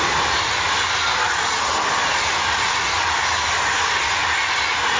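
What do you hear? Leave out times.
Electric-hauled passenger train passing at speed: a steady rush and rumble of steel wheels on rail.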